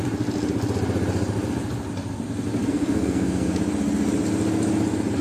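Small Honda step-through motorcycle's engine running close by as it rides up and ticks over at idle, a fast steady pulsing. A brief deep rumble comes near the end.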